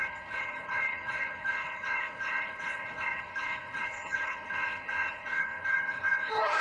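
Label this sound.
train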